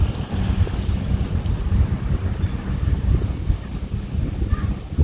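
Insects chirping in a fast, even pulse, about five times a second, over a steady low rumble.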